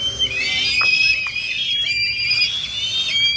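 Several kites calling at once: shrill, whistled cries that overlap one another without a break, some rising at the start and dropping away at the end.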